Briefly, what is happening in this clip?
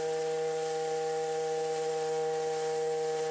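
Lighthouse fog signal steam whistle, blown on compressed air, sounding one loud, steady blast.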